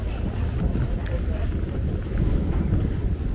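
Wind rumbling on a small handheld camera's microphone, with faint voices in the distance.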